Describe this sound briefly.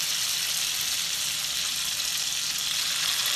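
Marinated shrimp frying on their first side in melted butter and a little cooking oil in a nonstick pan.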